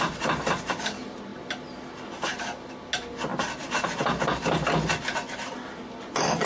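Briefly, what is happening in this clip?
Flat metal file worked two-handed across a hardwood part, rasping in quick back-and-forth strokes.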